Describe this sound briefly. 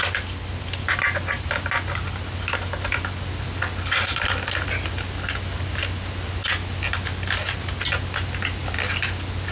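Irregular light clicks and taps of hands handling camera gear and its packaging, in short clusters, over a steady low hum.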